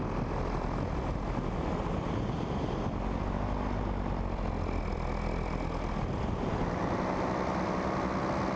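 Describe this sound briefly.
Polini Thor 250 single-cylinder two-stroke paramotor engine running steadily in flight.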